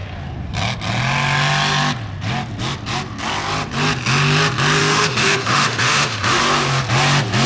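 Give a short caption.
Monster truck engine running hard, its pitch rising and falling with the throttle.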